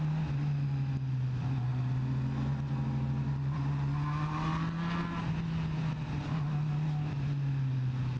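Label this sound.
motorcycle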